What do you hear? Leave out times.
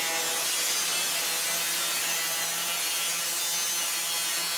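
Angle grinder with a cutting disc cutting through a metal sink top, running steadily at full speed with a constant whine.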